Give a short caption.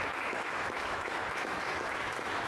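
Audience applauding steadily, a dense run of hand claps.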